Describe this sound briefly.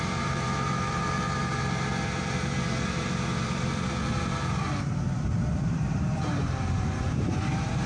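Forklift engine running steadily while its hydraulics turn a Cascade rotating fork clamp.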